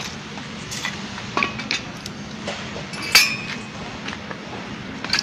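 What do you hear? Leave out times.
Foot-operated manual log splitter splitting firewood: a string of sharp clacks and cracks as the steel lever and ram are stamped down and the wood splits, with pieces knocking onto concrete.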